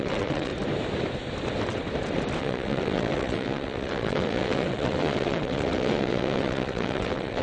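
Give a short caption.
Wind rushing over the microphone while moving along the road: a steady rushing noise with a few small clicks scattered through it.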